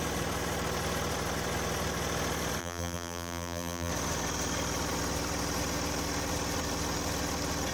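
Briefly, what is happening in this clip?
Mercedes-Benz OM642 3.0-litre V6 common-rail turbo diesel idling steadily, heard from above the engine in the open bay.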